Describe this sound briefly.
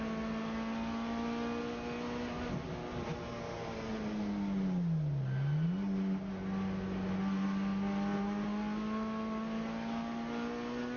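Honda Civic EK9 race car's four-cylinder engine heard from inside the car, running hard at high revs with the pitch climbing slowly.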